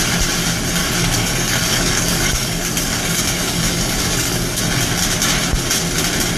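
Stick (shielded metal arc) welding on a vertical plate: the arc gives a steady crackling hiss with frequent sharp pops. It cuts off suddenly near the end as the arc is broken before the rod has burnt all the way down.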